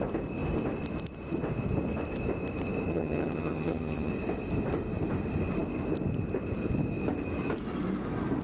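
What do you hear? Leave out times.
R160A-1 subway train departing along elevated track.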